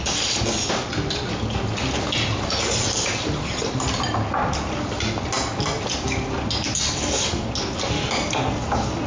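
Dinner-table sounds: chopsticks clinking and tapping against ceramic bowls and plates, scattered irregular clinks, as noodles are eaten from the bowls.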